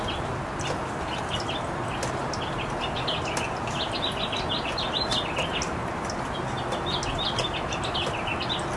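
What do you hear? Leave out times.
Small birds chirping in short repeated phrases.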